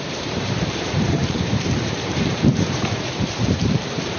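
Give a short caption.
Steady heavy rain hissing on wet brick paving and tree leaves, with low rumbling swells that come and go from wind gusting over the microphone.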